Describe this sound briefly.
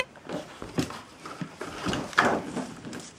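Handling noise of hand puppets being moved in a wooden toy puppet theatre: rustling with several sharp clicks and knocks.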